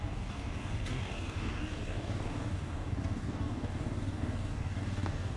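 Small engines of golf carts and side-by-side utility vehicles running steadily together as a line of them drives off, a low, even engine rumble.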